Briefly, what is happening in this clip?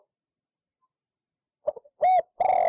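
Spotted dove (tekukur) cooing, played loud as a bird-lure call. A three-note coo phrase (a short note, a longer note that falls away.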